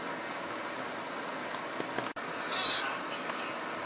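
Steady background hiss, broken by a sudden dropout a little past halfway, then a short high-pitched sound from the tablet's small speaker as the film's playback begins.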